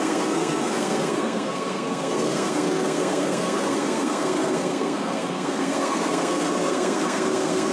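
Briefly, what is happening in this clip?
Wide-format flex banner printer running.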